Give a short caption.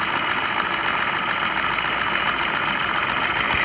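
Accucraft Peckett live-steam model locomotive under steam on a test stand.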